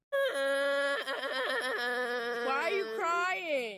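A boy wailing in one long, drawn-out cry that wavers and then slides down in pitch near the end.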